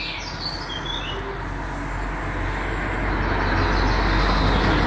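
A passing vehicle approaching, its noise and low rumble rising steadily, with a couple of faint bird chirps in the first second or so.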